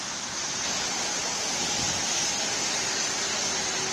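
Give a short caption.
Steady rushing noise of rain and wind on an open station platform.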